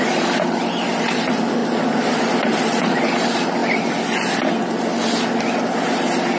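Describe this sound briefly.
Hands kneading and mixing a damp soapstone-and-dolomite powder in a plastic tub, with scattered sharp knocks, about nine in all.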